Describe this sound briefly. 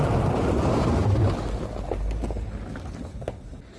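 First-generation Honda Ridgeline on an icy trail. Heard first from inside the cab.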